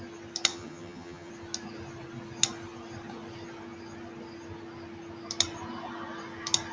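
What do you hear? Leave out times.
Computer mouse clicks: about six sharp single clicks at irregular intervals, a couple of them doubled, over a faint steady hum.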